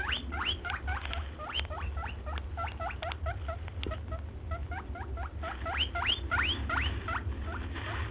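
An animal calling in a rapid run of short, rising squeaky chirps, about four to five a second, over a steady low rumble.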